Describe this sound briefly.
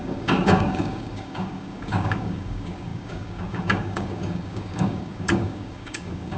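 Hamster nibbling seeds off a seed treat stick: faint, irregular small crunches and clicks.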